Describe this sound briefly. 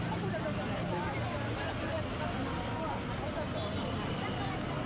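Busy road traffic passing steadily close by, a constant noise of engines and tyres with a low engine hum that rises and falls, mixed with indistinct voices of people talking.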